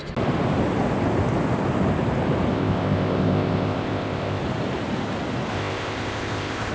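Mountain river rushing and splashing over boulders, a steady loud rush of water that comes in abruptly about half a second in.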